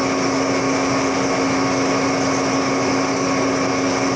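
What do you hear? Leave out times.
Steady mechanical hum of a metal lathe's drive motor running, with a constant low tone and no change in level.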